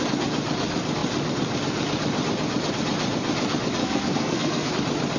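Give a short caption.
Boat engine running steadily at a constant pitch.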